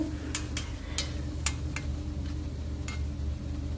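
Glass mercury thermometer clicking against a stainless steel kidney dish as its bulb is dabbed in lubricant: a handful of light, sharp clicks, most in the first two seconds and one more near the end, over a steady low hum.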